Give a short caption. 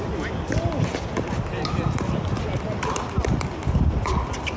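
Pickleball rally.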